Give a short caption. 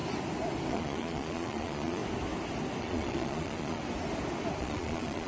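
Steady rushing of fast-flowing river water, an even noise with no breaks.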